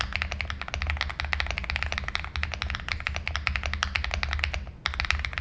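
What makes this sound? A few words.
mechanical keyboard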